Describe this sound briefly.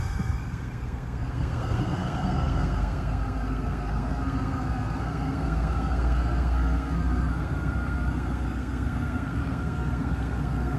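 Diesel-electric locomotive engine idling: a steady deep hum with a steady high whine above it, growing slowly louder.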